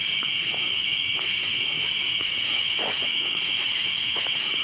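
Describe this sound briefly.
A steady chorus of night insects, crickets, chirring in one high band. A few brief snaps and crunches from footsteps on the path are scattered over it.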